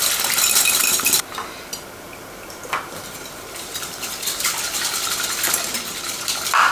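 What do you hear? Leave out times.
Wire whisk beating an egg-and-oil mixture in a glass bowl.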